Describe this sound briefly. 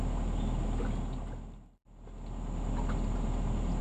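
Mini excavator's engine running steadily at a constant speed, with a low hum and some higher hiss at times.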